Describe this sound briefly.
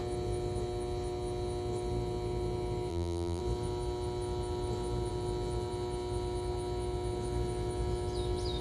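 Proctor Silex blender's small electric motor running at a steady pitch with a constant whining hum, being run on continuously to burn it out.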